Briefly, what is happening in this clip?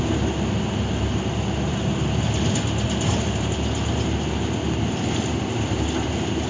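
Interior of a city bus driving along a snow-covered street.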